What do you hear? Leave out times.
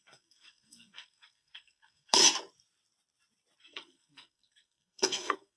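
Metal spoon scraping and scooping cooked vegetables in an aluminium pan.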